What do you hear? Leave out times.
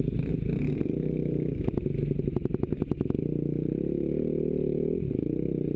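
Enduro motorcycle engine running and changing pitch as the throttle opens and closes while the bike is ridden over rough ground, heard close up from on the bike, with rattling from the bike as it goes.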